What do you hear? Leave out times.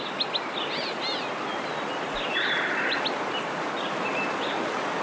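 Small birds chirping, many short high notes and quick trills, over a steady background hiss.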